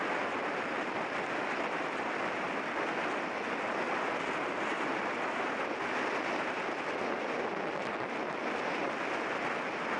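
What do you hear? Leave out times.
Steady rushing noise of a mountain bike being ridden along the trail, with air rushing over the microphone and the tyres rolling on the ground, at an even level throughout.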